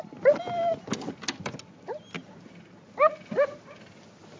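Search-and-rescue dog whining in short, high-pitched yelps: one at the start, another half a second in, and a quick pair about three seconds in, with a few sharp knocks in between. The whining is the dog's alert on a scent over the water.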